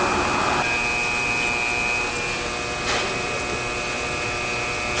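Steady electrical hum over a faint even background noise, with two faint brief brushing sounds about two and a half and four and a half seconds in.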